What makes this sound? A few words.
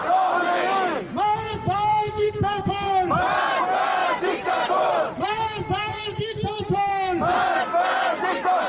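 protest crowd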